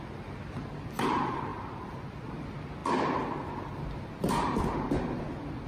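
Tennis rally: a ball struck back and forth by rackets, a sharp pop every second and a half to two seconds, with lighter knocks of the ball bouncing on the court about four and a half seconds in. Each hit echoes in a large indoor hall.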